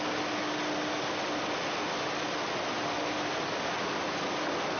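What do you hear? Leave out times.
Steady industrial machinery noise.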